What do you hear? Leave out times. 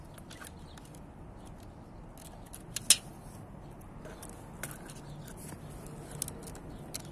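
Scattered small clicks and taps of fingers working a keyboard's ribbon-cable connector into a laptop motherboard, over a steady low outdoor background.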